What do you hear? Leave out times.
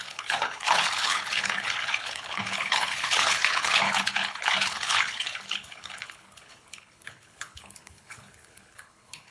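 Hands swishing through a sink of soapy water and lifting out small plastic figurines, with scattered drips and small splashes.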